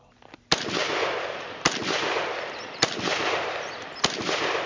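Chinese SKS semi-automatic rifle firing 7.62x39 rounds, four single shots about a second and a quarter apart. Each shot is followed by a long echoing tail.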